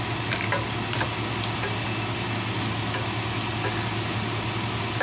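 Garlic and dried red chili peppers sizzling in olive oil in a stainless steel frying pan while a wooden spatula stirs them, knocking against the pan a few times about half a second in and once near the end.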